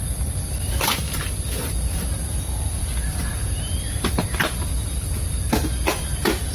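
Hoe digging wet mud out of a drain: a few soft strikes, then three sharp knocks about a third of a second apart near the end, the loudest sounds. A steady high insect drone and faint bird chirps run underneath.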